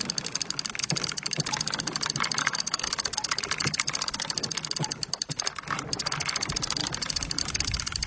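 A roll of packing tape rolling over a rough floor, a rapid steady clicking clatter.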